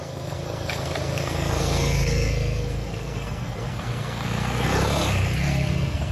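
Motorcycle engine running: a steady low engine note that changes abruptly about a third of half a second in.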